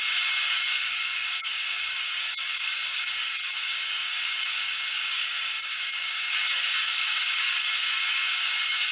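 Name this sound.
lathe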